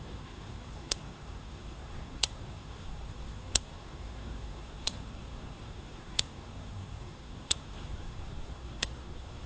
Folkhögskolevägen, Nyland, Sverige - Electrical fence
Electrical fence and insects and birds.
Norrland, Sverige, 5 September 2020, ~15:00